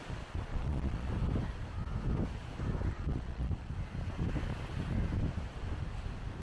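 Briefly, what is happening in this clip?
Wind buffeting the microphone over small waves washing onto a sandy shore, with gusts coming and going.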